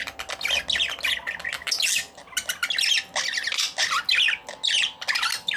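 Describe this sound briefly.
Ballpoint pen scratching across ruled notebook paper while writing cursive letters in one continuous line: quick, irregular strokes with short pauses as the pen moves on.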